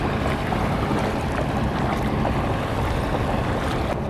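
A boat engine hums steadily under wind buffeting the microphone, with no speech.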